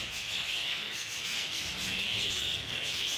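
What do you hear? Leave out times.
A flock of budgerigars chattering continuously while feeding together, a dense, scratchy warble with no pauses.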